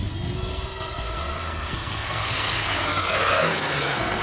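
FMS Super Scorpion's 90mm electric ducted fan whining as the jet flies past. The high whine swells from about halfway through, is loudest near three-quarters of the way, and its pitch rises and then eases down as it goes by.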